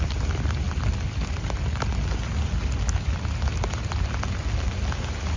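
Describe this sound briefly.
Light rain falling: faint, scattered drops ticking irregularly over a steady soft hiss, with a low rumble underneath.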